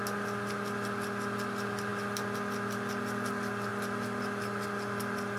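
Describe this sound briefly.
A steady hum with several fixed tones runs throughout.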